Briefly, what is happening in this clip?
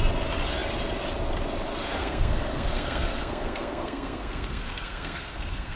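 Wind buffeting the microphone over a faint, steady electric motor whine.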